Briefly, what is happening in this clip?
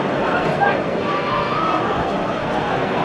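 Football stadium crowd.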